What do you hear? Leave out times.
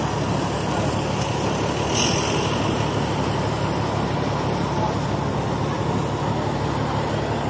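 Steady drone of heavy diesel machinery with a low hum, from a container reach stacker working the yard.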